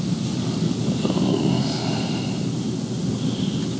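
Steady low rumbling background noise, with no distinct events.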